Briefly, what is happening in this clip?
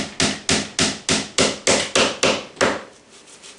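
Hammer tapping on the edge of a countertop: a few single knocks.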